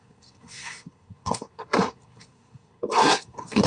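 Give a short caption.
Handling noise of hard plastic card holders and a cardboard card box.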